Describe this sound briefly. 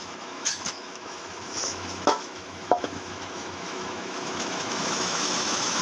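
Rice being stirred and roasted in iron woks over clay ovens to make puffed rice (muri).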